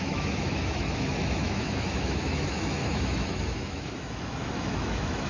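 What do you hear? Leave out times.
Shifen Waterfall's broad curtain of water pouring over its rock ledge into the pool.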